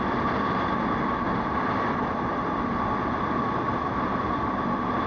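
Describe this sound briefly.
Aprilia SR 150 scooter cruising at speed: steady engine and wind noise, with a steady whine.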